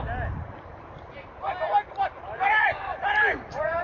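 People shouting from the sideline: several short, high-pitched yells in quick succession about halfway through, with a single sharp click near the end.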